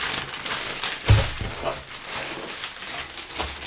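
Paper bag and foil wrapping rustling and crinkling as a takeaway parcel is unwrapped by hand, with a dull thump about a second in.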